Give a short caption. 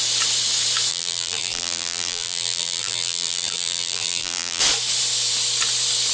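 Automatic christmas-tree fastener feeder with a vibratory bowl running: a steady low hum under a constant high hiss of compressed air.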